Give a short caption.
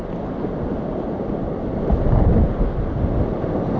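Steady rush of a glacier-fed river in flood, heard from a kayak in the rapids, with wind buffeting the microphone.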